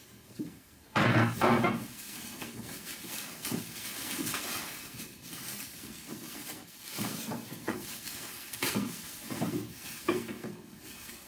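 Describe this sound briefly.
Parts of an unboxed electric grill and their packaging being handled and set down.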